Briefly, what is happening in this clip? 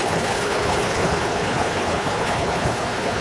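Amtrak Acela Express train rolling slowly along the platform: a steady rumble and rush from its wheels and running gear.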